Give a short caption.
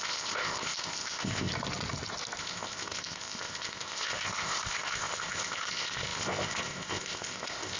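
Eggs frying in bacon grease.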